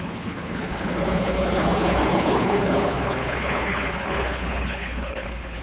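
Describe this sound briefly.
A motor vehicle passing by.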